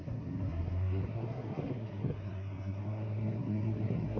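Engine of a small open-top 4x4 jeep idling steadily, its pitch shifting slightly, with a few short knocks.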